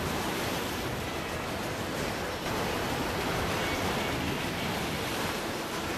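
Sea surf breaking and washing over rocks along a rocky shore: a steady rushing noise of water.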